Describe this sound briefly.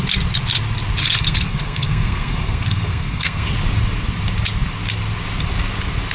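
Gear Shift puzzle cube being twisted by hand to scramble it: irregular clicks and clacks of its plastic gears and pieces, over a steady low rumble.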